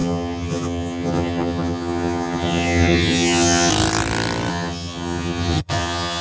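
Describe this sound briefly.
Vintage racing motorcycles running hard on a track, engines revving up in rising sweeps and passing by, with several sudden breaks in the sound.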